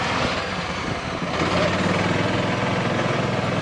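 Golf cart driving along a paved cart path: a steady motor hum over an even rushing noise.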